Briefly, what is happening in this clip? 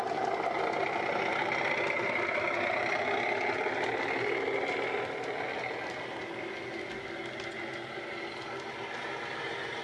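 Bachmann Class 37 model locomotive's Coastal DCC sound decoder playing a heavy diesel engine sound through its EM1 speaker as the train runs, the engine note rising and falling.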